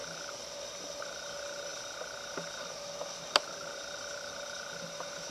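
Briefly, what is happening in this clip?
Steady electrical hum with fixed whine tones, and a higher whine that cuts out and back in a few times. Light clicks are scattered through it.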